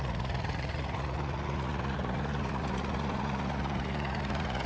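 An engine running steadily at a constant speed, a low hum with no change in pitch.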